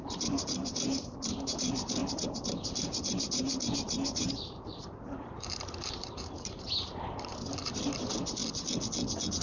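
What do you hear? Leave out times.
Fine hand file scraping on metal in quick, repeated strokes.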